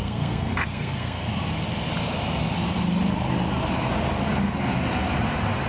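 Helicopter approaching overhead, heard as a steady low drone of rotor and engine.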